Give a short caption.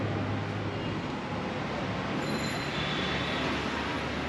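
Steady road traffic noise from passing motor vehicles.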